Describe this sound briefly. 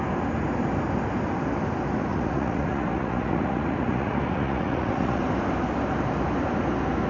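Steady cabin noise of a jet in flight: an even rush of air with a low drone beneath it.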